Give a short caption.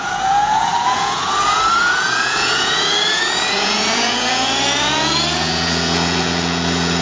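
Align T-Rex 600E electric RC helicopter.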